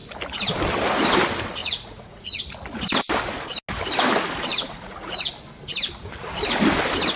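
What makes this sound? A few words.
water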